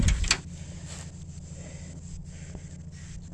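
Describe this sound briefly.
Handling and rustling noise from a phone carried through brush.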